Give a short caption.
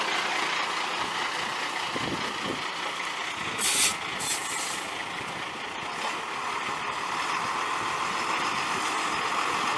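International DTA360 5.9 L inline-six turbo diesel of a 1992 International 4700 dump truck running steadily.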